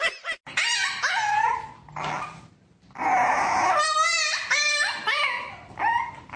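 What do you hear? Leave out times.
French bulldog puppy yipping and whining, a long run of short high calls that bend in pitch.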